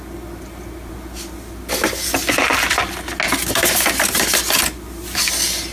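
Paper-foil lid of a cup ramen being peeled back off the rim, a quick run of crackling, crinkling rustles lasting about three seconds.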